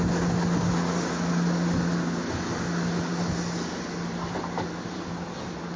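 Class 168 diesel multiple unit pulling away, the hum of its underfloor diesel engines and the rush of its wheels fading steadily as it recedes.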